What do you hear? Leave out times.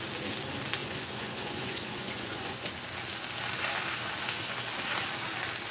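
Salmon fillets sizzling and crackling in brown butter in a skillet as they are turned over with metal tongs.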